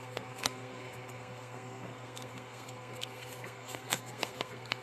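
Small toy pieces being handled: one sharp click about half a second in, then a quick run of light clicks and taps near the end, over a steady low hum.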